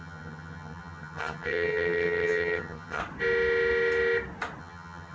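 RC bulldozer's onboard sound module sounding its horn twice through a small speaker, each honk a steady tone about a second long, with short sharp clicks around them.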